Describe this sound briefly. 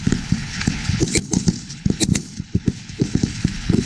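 Many rifles firing from a firing line.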